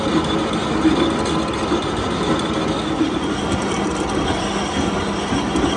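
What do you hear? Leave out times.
Vertical lathe turning the hub of a large cast gear blank: a steady machine hum under the cutting noise, with irregular clattering ticks of metal chips.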